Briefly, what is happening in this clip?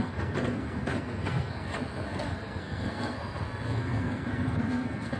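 Passenger coaches of the 12850 Pune–Bilaspur Superfast Express, Indian Railways LHB sleepers, rolling past close by at speed: a steady rumble, with irregular sharp clicks of the wheels over rail joints.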